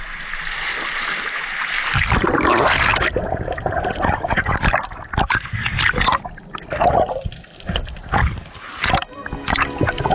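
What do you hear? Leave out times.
Sea water hissing and washing over a rocky shore.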